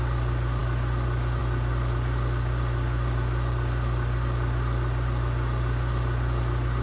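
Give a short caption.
Sputter coater running mid-cycle: a steady, unchanging low mechanical hum from its vacuum pump, holding the chamber at low argon pressure while the plasma sputters gold onto the samples.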